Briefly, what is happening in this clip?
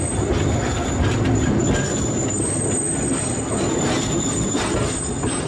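Narrow-gauge train carriages rolling along the track, heard from aboard: a steady rumble and clatter of the wheels.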